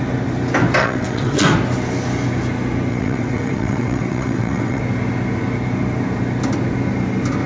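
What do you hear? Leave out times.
A steady low hum, with a few sharp knocks.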